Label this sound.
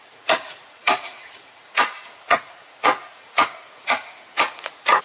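machete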